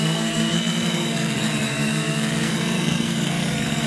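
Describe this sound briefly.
Drone's electric motors and propellers running in flight, heard close up from the onboard camera: a steady buzzing whine whose pitch rises and falls as the throttle changes.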